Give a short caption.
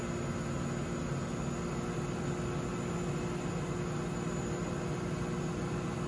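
Turbo-diesel pickup engine heard from inside the cab, pulling hard under load while towing a trailer up a steep grade from a near stop, at part throttle.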